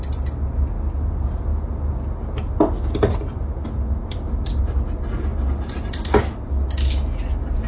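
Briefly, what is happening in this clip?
Cardboard carton being handled and opened by hand: scattered taps, rubs and a handful of sharp clicks of cardboard, over a low steady hum.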